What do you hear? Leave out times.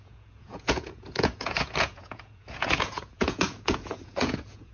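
Plastic VHS clamshell cases clacking and clicking against each other as they are picked up, shuffled and stacked, in irregular clusters of sharp knocks.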